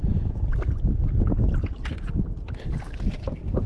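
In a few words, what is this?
wind noise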